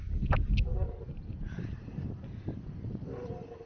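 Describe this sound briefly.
Uneven low rumble of wind and handling noise on a handheld camera moving on a swing.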